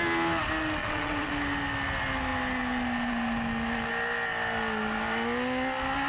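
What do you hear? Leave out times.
BMW S1000RR's inline-four engine running hard at high revs on track, its pitch climbing under acceleration and dropping at shifts and when rolling off for corners, over wind rush.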